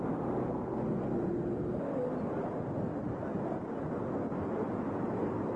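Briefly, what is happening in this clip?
A car being driven: steady engine and road noise with a low hum.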